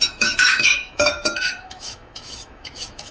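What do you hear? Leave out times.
Knife and fork clinking and scraping against a plate while cutting and eating a steak, in bursts of quick clinks with short pauses between.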